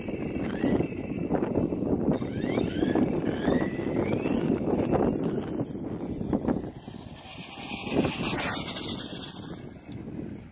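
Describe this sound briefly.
HoBao EPX electric RC car's motor and drivetrain whining as it is driven at speed.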